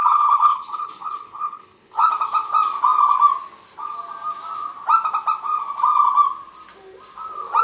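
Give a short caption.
Zebra dove (perkutut) singing.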